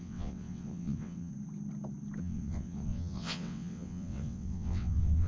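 Water lapping against a small fishing boat's hull, with a low rumble and a faint steady hum. There are scattered light ticks, and a single quick whoosh of a spinning-rod cast about halfway through.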